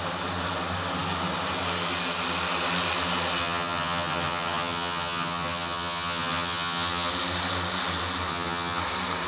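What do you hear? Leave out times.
The electric motors and propellers of a Hexa multirotor VTOL aircraft, 18 in all, hovering and flying low.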